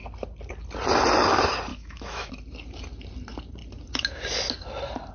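Instant noodles being eaten with chopsticks: one loud slurp of noodles about a second in, lasting under a second, then chewing with small clicks and smacks.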